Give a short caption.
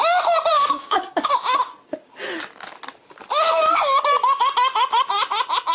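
A baby laughing hard in repeated bursts of belly laughter as paper is torn in front of her.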